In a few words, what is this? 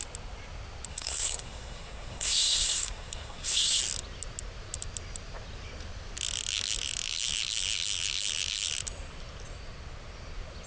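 insect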